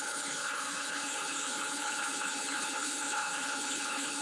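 CNC-converted Grizzly G0704 mill running its spindle through a belt drive: a steady whine with several held tones over a hiss. The belt drive is a little noisy because the spindle and motor pulleys wobble, their bores having been bored slightly oversize.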